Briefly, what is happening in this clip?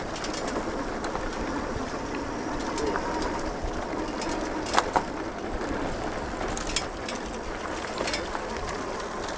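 Super73 electric bike riding over a dirt trail: tyres rolling on packed dirt and wind on the microphone make a steady rumbling noise, with scattered sharp clicks and rattles.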